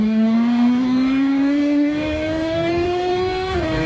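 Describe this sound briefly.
Suzuki GSX-R1000 inline-four engine at high revs on a track lap, with heavy wind rush.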